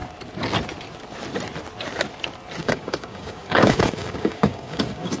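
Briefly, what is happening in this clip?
Scattered clicks, knocks and clatter of rescue tools and car parts being handled inside a wrecked car's interior.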